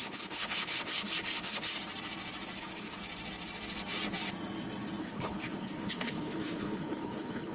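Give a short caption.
Hand-sanding the steel blade of an antique cleaver clamped in a vise.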